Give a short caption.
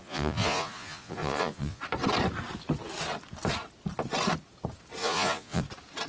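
Butter knife scraping fat and meat off a partly frozen salmon skin on a plywood board, in many short, irregular strokes.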